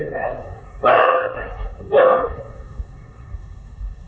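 A dog barking twice, about a second apart, behind a man's speech.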